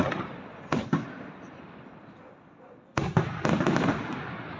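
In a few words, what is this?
fireworks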